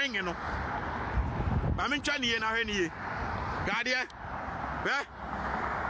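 A man's voice in short outbursts over a steady low rumble of car and road noise.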